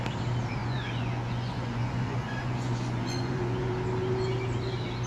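Outdoor background with a steady low hum and a few faint bird chirps, including a falling whistle about half a second in.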